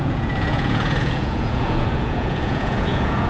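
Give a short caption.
Town street traffic recorded on the move: a steady low rumble of engines and road noise with motorcycles among the vehicles, and people's voices in the street.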